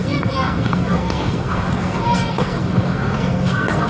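Background chatter of children's voices, with a sharp pop of a tennis racket striking the ball about two and a half seconds in and another hit near the end.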